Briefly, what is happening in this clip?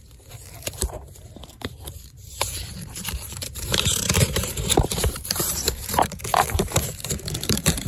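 Hands handling a wooden toy train car and its cardboard packaging.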